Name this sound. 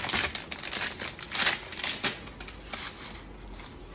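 plastic bag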